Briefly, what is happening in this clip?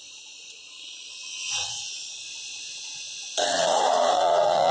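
Homemade drill built from an RS-555 12 V DC motor whining as it drills a small hole through PVC pipe.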